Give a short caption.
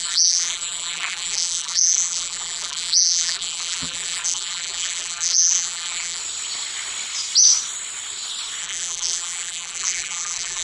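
A steady high insect hum.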